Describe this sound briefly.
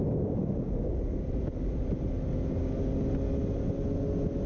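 Can-Am Maverick X3 Turbo RR side-by-side driving along a gravel road. Its turbocharged three-cylinder engine runs at a steady cruise, its pitch drifting slowly up and down with the throttle, over a constant low rumble from the moving vehicle.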